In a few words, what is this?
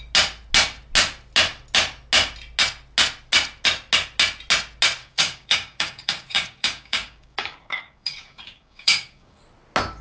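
hammer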